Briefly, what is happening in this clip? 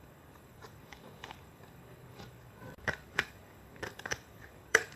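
Scissors snipping through thin aluminum sheet: a string of short, sharp snips, cutting a domed disc out of the sheet.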